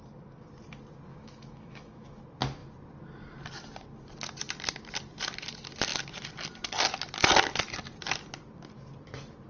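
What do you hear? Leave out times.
Plastic cello wrapper of a Panini Prizm basketball card pack being torn open and crinkled by gloved hands.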